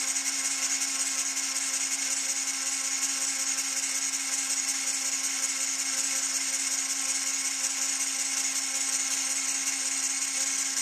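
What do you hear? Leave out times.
Dremel-type rotary tool driving a homemade tool post grinder, its small grinding point grinding the jaws of a turning 7x mini lathe chuck. A steady high-speed whine with many overtones and a hiss on top, running evenly without change.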